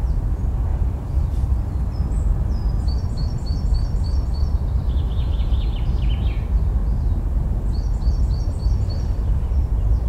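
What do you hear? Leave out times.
Woodland songbirds singing.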